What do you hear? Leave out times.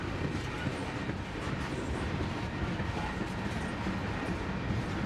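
Freight train of tank cars and covered hoppers rolling past, its steel wheels clicking steadily over the rail joints.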